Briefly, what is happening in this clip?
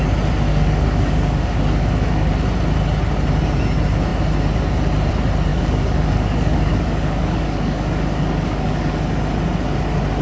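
A vehicle engine idling steadily, an even low hum that does not change.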